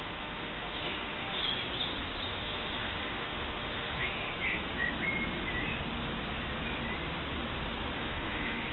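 Steady outdoor background noise with a few faint, short bird chirps, a couple around a second in and a couple more around four to five seconds in.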